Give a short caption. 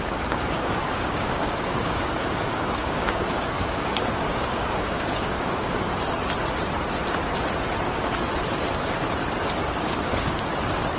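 Steady rainfall: an even, dense hiss of rain with many small drop ticks scattered through it.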